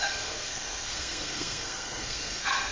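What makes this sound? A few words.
dog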